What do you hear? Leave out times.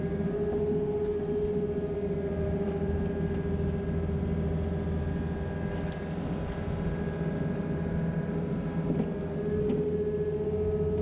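Compact diesel earthmoving machine running steadily, with a strong steady whine over the engine rumble and a few faint knocks.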